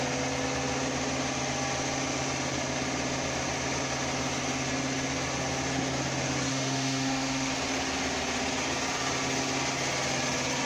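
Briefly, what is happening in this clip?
Food-processing machinery running steadily: a constant mechanical hum with a low drone and a hiss.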